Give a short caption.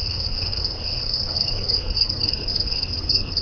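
Crickets chirping in night ambience: a continuous high pulsing trill.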